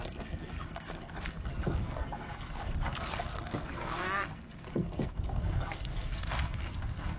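Paddles dipping and splashing in the sea as a small paddle boat is paddled along, with wind on the microphone. There is a brief vocal sound about halfway through.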